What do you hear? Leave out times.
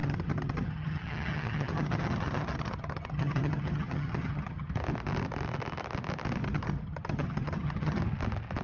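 Aerial fireworks display: a dense, continuous barrage of shell bursts, the bangs overlapping one another with no break.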